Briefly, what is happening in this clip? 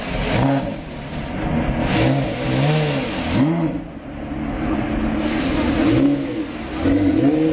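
Porsche Carrera GT's 5.7-litre V10 idling steadily.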